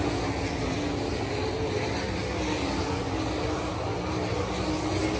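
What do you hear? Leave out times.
410 sprint cars racing on a dirt oval, their methanol-burning 410-cubic-inch V8 engines running hard as the field laps, a steady, wavering drone of several engines at once.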